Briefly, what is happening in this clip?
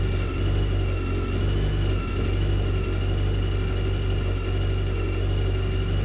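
VW Polo race car's freshly installed four-cylinder engine running at a steady idle, with a thin high whine over the low drone.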